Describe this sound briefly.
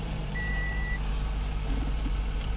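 2016 Toyota Camry's 2.5-litre four-cylinder engine starting and running at a steady idle, heard from inside the cabin.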